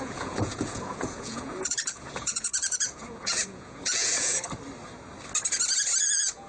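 A young owl gives high calls while it is tickled. They come as quick pulsed bursts, then a longer call about three and a half seconds in, then a wavering, trilled call near the end. A single sharp knock comes just under half a second in.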